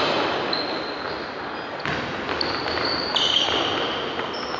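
Basketball game sounds echoing in a gym hall: sneakers squeaking on the court and a ball bouncing, over a general hum of players and spectators.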